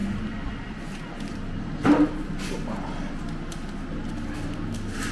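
Steady low mechanical hum of room machinery, with a short loud knock about two seconds in.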